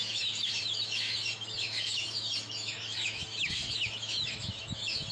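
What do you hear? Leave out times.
A flock of two-week-old baby chicks peeping constantly, many short high-pitched calls overlapping without a break. A steady low hum runs underneath.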